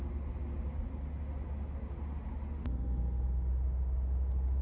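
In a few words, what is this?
taxi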